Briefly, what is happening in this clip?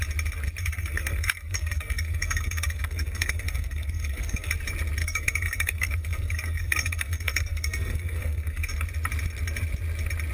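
A dryland sled dog rig rolling fast over a dirt trail, rattling constantly, with heavy wind rumble on the mounted camera's microphone.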